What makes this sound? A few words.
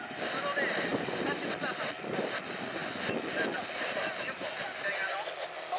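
paramotor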